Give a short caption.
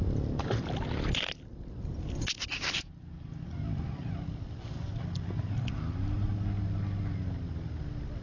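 A short run of voice sounds.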